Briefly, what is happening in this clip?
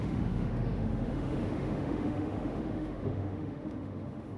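A passing vehicle.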